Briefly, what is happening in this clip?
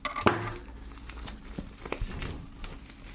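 Folding knife slitting the plastic shrink-wrap on a cardboard box, and hands pulling at the film, which crinkles and crackles.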